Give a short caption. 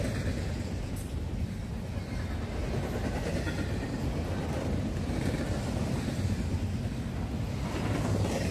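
Double-stack intermodal freight train's well cars rolling past close by.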